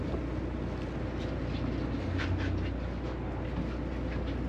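Boat engine running with a steady low hum under a wash of wind and water noise, with scattered light clicks and knocks.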